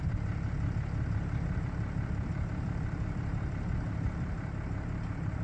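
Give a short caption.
Vehicle engine running at low speed, a steady low drone.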